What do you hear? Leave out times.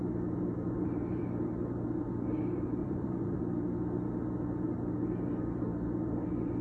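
A steady, machine-like low hum, with four faint short high chirps above it.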